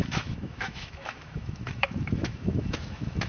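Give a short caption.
Longboard wheels rolling on pavement.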